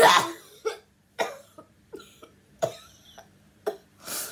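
A boy coughing repeatedly. A loud, voiced cough comes first, then a string of shorter, sharper coughs, ending with a longer, breathier one.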